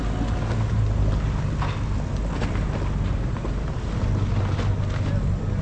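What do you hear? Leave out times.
Low steady drone of a boat engine running on the water, with scattered light taps and clicks over it.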